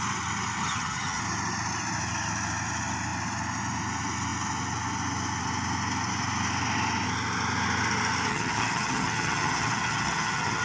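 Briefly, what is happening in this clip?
Kubota SR55 crawler combine harvester running steadily, its engine and machinery making a continuous even sound as the header cuts standing rice.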